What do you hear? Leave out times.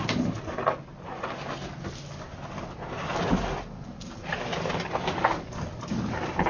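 A person being dragged across a gravel floor in a struggle.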